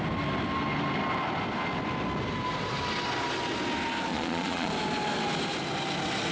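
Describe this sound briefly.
The twin GE90 turbofan engines of a Boeing 777-300ER at takeoff power as the airliner climbs away: a loud, steady jet roar with a thin whine that slowly drops in pitch.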